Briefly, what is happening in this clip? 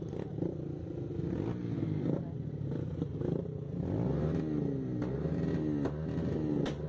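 Dirt bike engines running at idle.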